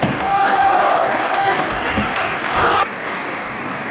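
Raised voices shouting and cheering in a table tennis hall, cut off abruptly about three seconds in, leaving quieter hall ambience.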